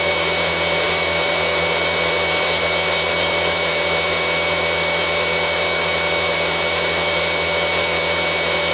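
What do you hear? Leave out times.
A small electric motor, such as a hobby DC motor or a mini drill, running at a steady speed with a steady high-pitched whine.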